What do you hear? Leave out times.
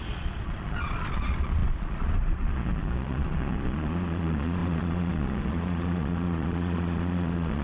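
Heavy diesel engine of a construction machine running.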